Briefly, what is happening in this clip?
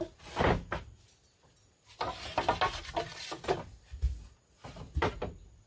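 Hollow bamboo tubes knocking and scraping against each other and against a bamboo frame as they are fitted into a wall: scattered wooden clacks with a few longer rubbing stretches.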